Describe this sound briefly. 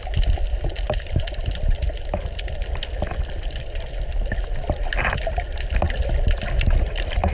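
Underwater sound picked up by a submerged camera: a steady low rumble of moving water with many sharp clicks and knocks.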